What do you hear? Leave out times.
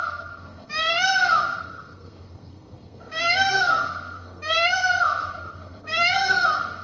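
An animal calling over and over.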